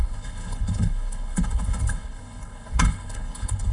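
Typing on a computer keyboard: irregular keystrokes, with one louder key press about three seconds in.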